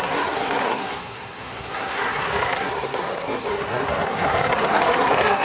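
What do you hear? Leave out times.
Fingertips scratching in circles on the lid of a cardboard pizza box, a dry rasping that swells and fades in slow waves.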